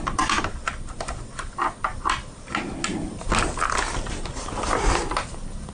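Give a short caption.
Screwdriver turning a screw into the plastic housing of a Dyson V10 cordless vacuum, with irregular small clicks and scrapes of the tool and the plastic being handled.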